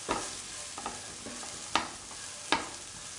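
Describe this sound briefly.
Chopped okra and green chilies sizzling as they sauté in a pan, with a spatula scraping and knocking against the pan at irregular moments as it stirs them.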